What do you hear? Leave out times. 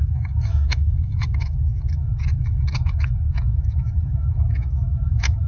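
Scattered small plastic clicks and taps from a car wiring plug being handled and fitted to its connector, over a steady low rumble.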